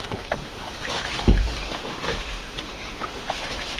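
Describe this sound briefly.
Kayak paddle strokes through calm water: the double-bladed paddle dips and pulls, with irregular small splashes and drips and water washing along the hull.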